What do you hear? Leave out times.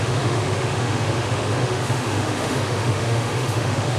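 Steady, even hum with hiss, like a running fan or air conditioner, unchanged throughout; a few faint clicks.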